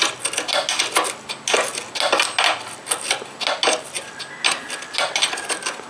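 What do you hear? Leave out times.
Steel spanner clinking and scraping against a tight 14 mm nut on a Honda CD 70 as the nut is worked loose in short turns.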